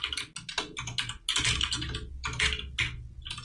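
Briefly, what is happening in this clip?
Computer keyboard typing.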